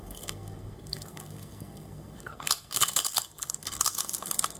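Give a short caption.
Tortilla chips being bitten and chewed.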